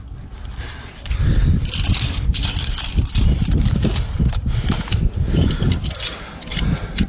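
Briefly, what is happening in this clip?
Climbing rack of carabiners and cams on a harness clinking and jangling as a climber moves and places gear in a crack.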